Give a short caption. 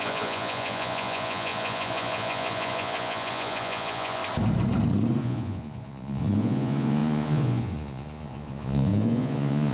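1966 Ford Mustang V8 idling with a fast, even mechanical clatter heard at the open engine bay.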